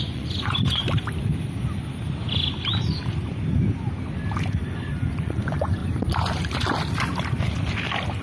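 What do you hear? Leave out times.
Hands groping through shallow muddy water, with irregular sloshing and small splashes.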